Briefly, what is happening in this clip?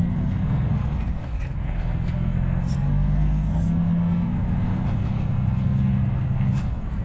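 Semi truck's diesel engine heard from inside the cab as it pulls away at low speed.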